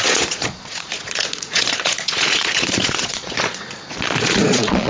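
Foil wrapper of a Pokémon Diamond and Pearl booster pack crinkling and crackling in quick, irregular bursts as it is handled and opened, loudest near the start.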